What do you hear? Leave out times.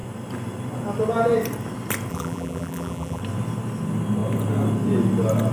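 A person chewing a mouthful of soft, sticky fermented rice (tape) in sweet syrup, with small wet mouth sounds and a few faint clicks, over short stretches of voice.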